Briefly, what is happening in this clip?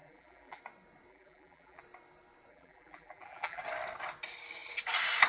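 The internal tape-handling mechanism of an ADIC FastStor 2 tape autoloader running with its cover off.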